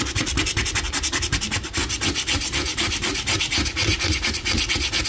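Metal scratcher tool scraping the latex coating off a scratch-off lottery ticket in rapid, even back-and-forth strokes.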